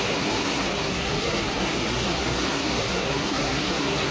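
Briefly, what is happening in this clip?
Steady rush and splash of water from a pressure hose jetting into a sand pile and churning sand-laden slurry, over a steady low hum of pump machinery.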